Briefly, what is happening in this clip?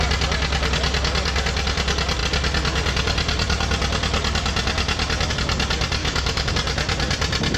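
John Deere 820 tractor's engine running hard through a pull, a steady low firing beat throughout, with voices in the background.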